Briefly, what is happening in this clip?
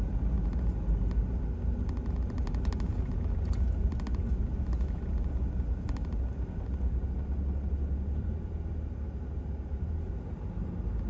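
Pickup truck driving along a dirt road, heard from inside the cab: a steady low rumble of engine and road noise, with faint ticks here and there.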